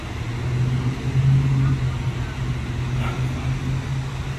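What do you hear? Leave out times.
Steady road-traffic noise.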